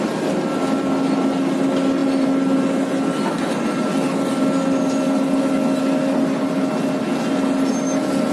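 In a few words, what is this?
ship unloader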